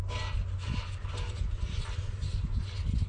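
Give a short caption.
Small metallic clicks and scrapes of a hose fitting being worked onto a large propane tank's valve, over a steady low rumble.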